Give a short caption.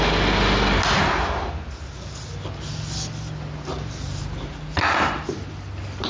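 Wood lathe running steadily while a pad is rubbed against the spinning wooden handle.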